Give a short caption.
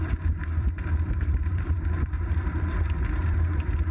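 Steady, loud low rumble of a road bike riding on pavement, picked up by a GoPro Hero 2 mounted on the seat post: wind and road vibration on the camera.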